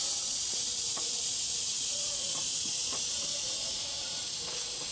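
Cicadas singing in the summer trees: a steady, high-pitched buzzing chorus that eases off a little near the end.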